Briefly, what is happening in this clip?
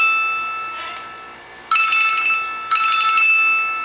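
Telephone ringing: a steady ring that fades away, repeated three more times, the last one cut short.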